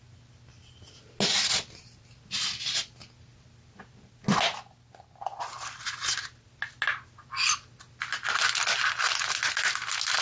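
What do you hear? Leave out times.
Handling noise as a satin ribbon is untied from a red tin ball: bursts of high rustling and scattered light clicks.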